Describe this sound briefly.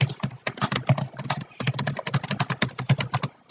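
Typing on a computer keyboard: a quick run of keystrokes.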